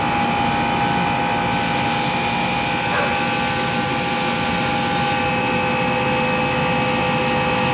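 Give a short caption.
Air conditioner compressor and condenser fan motor running steadily, a loud hum with several steady tones, while the system is being charged with refrigerant at about 40 PSI suction pressure.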